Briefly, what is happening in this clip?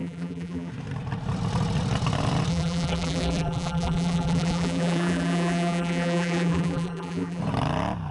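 Racing lawn mower's modified Predator 670cc V-twin revving hard under full throttle. Its pitch climbs and drops several times as the throttle is opened and eased off.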